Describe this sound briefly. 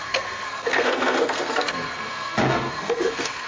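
Ingredients going into a metal stockpot of water.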